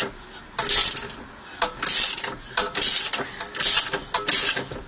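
Ratcheting wrench clicking in short bursts as it is swung back and forth, about one burst a second, turning off the nut on the rear strut's upper mounting bolt.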